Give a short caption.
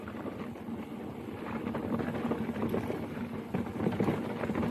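Mountain bike riding fast down a dirt singletrack: a rushing noise of tyres on dirt that swells and fades with speed, broken by sharp clicks and rattles from the bike over bumps.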